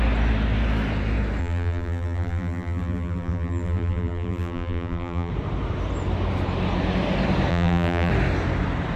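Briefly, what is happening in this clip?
Road traffic on a multi-lane road.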